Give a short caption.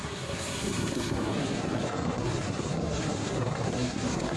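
Caterpillar 329D L hydraulic excavator running steadily at a constant level while its hydraulics turn a rotating demolition crusher attachment.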